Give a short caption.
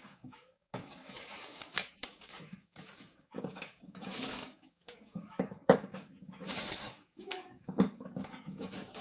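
Glued paper pattern being peeled and rubbed off a cut plywood fretwork panel by hand.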